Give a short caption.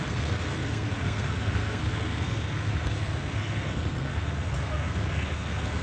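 Steady rushing noise with a low rumble underneath, from water gushing out of a freshly drilled borehole at a drilling rig.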